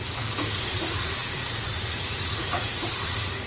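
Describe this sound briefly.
Steady low hiss and hum of room tone with a few faint ticks.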